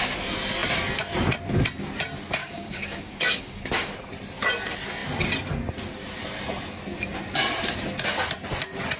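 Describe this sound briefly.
Hammer strikes as wooden handles are driven onto the tangs of steel trowel blades.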